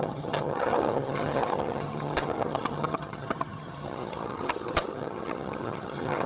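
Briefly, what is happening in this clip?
Skateboard wheels rolling over rough concrete: a rumbling roll that swells and fades several times, broken by many sharp clacks of the board and wheels hitting cracks and joints.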